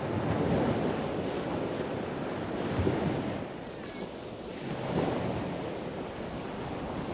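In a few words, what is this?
wind and surf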